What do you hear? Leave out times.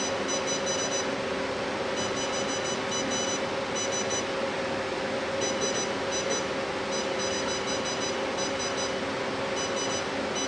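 Nubway NBW-C132 cryolipolysis machine running with a steady hum while its touchscreen beeps at each button press.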